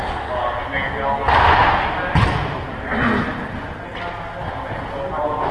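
Football kicked hard about one and a half seconds in, followed by a second thud just under a second later, both ringing in the hall, with players' voices calling.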